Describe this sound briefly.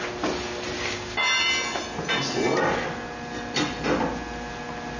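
Metal tools clinking and knocking as a socket and breaker bar are fitted onto a front axle hub nut.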